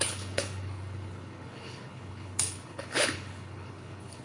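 Plastic spoon clicking and scraping against a plastic food container about five times, over a steady low hum.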